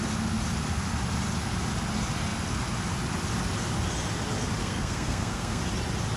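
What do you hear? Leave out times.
Steady road traffic noise, a continuous low rumble of passing cars and trucks. The siren is not sounding.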